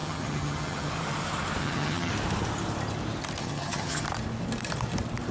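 Wind on the microphone and tyres rolling over pavement during a bicycle ride, a steady low rumble with hiss. A few sharp clicks and rattles come about three and a half to four and a half seconds in.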